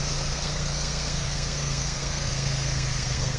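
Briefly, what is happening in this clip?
Motorcycle engine running steadily at low speed as the bike rides through shallow floodwater, with the steady hiss of water splashing up from the front wheel.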